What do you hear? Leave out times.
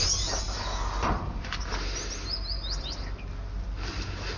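Small birds chirping in quick runs of short high notes over a low, steady background rumble.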